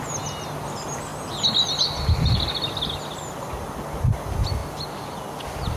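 Small birds chirping and singing, with a buzzy trill about a second in. A few brief low thumps come through underneath.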